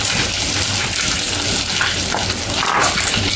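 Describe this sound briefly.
Dried anchovies sizzling in hot oil in a wok, stirred and turned with a metal spatula that scrapes and clicks against the wok again and again over a steady frying hiss.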